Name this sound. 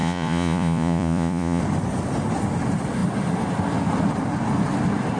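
steam train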